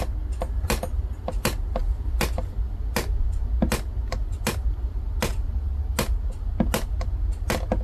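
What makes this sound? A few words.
ticking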